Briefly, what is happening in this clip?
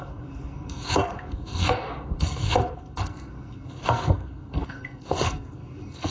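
A knife chopping vegetables on a cutting board in a slow, irregular series of sharp strikes.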